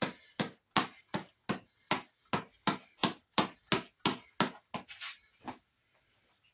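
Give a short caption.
Headband reflex ball being punched over and over in a steady rhythm.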